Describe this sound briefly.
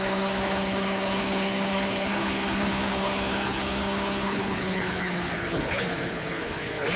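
A sports car's engine driven hard, revving up through the gears with the pitch dropping at each shift.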